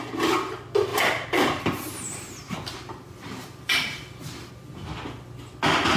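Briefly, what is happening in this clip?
Scattered knocks and clatters of things being handled in a kitchen, cupboard- or drawer-like.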